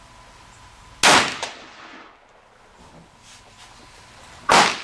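Two rifle shots about three and a half seconds apart, each a sharp crack that dies away in under a second. The first is a Winchester Model 70 bolt-action rifle in .270 Winchester.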